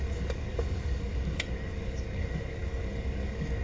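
Car engine running, heard inside the cabin as a steady low rumble with a faint hum, with a few small sharp plastic clicks from chapstick tubes being handled.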